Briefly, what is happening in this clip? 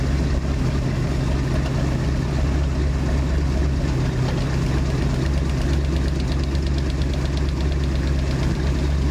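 Oldsmobile 455 V8 idling steadily, warmed up to operating temperature, while its hydraulic lifters are adjusted with the engine running.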